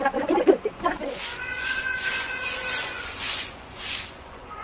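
Rhythmic swishes of a hand-held grass broom sweeping across a plastic floor mat, about one stroke a second, starting about a second in. A voice is heard briefly before the sweeping starts.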